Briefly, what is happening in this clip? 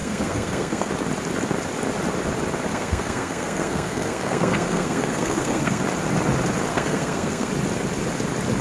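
Heavy tropical rain pouring down steadily on leaves, ground and roofs.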